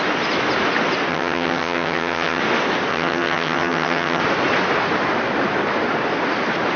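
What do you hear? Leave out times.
A shallow river running over a stony bed, making a steady, even rushing.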